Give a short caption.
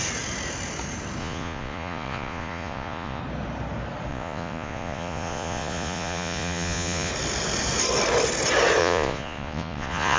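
Small electric RC cars driving past on wet asphalt: motor and gear whine rising and falling in pitch, with tyre hiss.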